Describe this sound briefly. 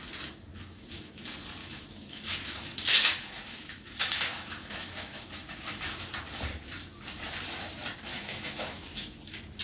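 Small plastic block pieces handled and pressed together by hand: light clicks and rustling.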